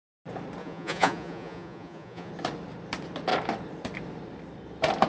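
Scattered light clicks and taps of plastic food containers being handled, with a quick cluster of clicks near the end.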